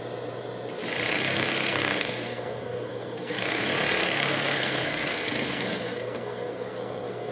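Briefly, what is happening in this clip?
Industrial single-needle sewing machine stitching a narrow fabric hem in three runs.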